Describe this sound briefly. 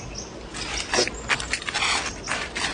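Dry fallen leaves and twigs rustling as a hand pushes through the leaf litter, in several short bursts.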